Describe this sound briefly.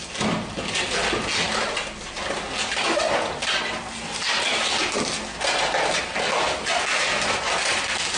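260 latex modelling balloons squeaking and rubbing against each other as they are twisted into bubbles and locked together, in short irregular bursts.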